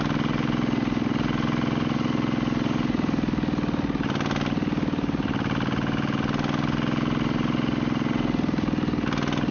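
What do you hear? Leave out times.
Model power tiller's DC motor and gear train running steadily, a loud even hum with occasional short clicks, as the iron wheels churn through mud.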